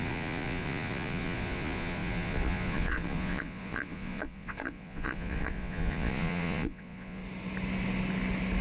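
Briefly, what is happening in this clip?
A light aircraft's engine and propeller heard from inside the cabin: a steady drone with several hum tones.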